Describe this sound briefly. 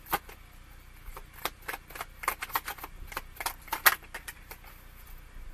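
A deck of tarot cards being shuffled by hand.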